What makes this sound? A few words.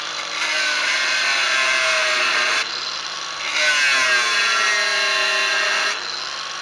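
angle grinder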